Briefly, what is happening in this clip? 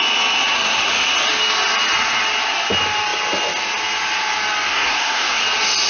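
Electric food processor running steadily, its blade churning a thick dip loosened with tahini and olive oil, with a few small clicks.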